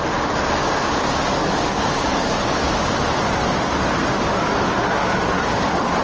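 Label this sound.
traffic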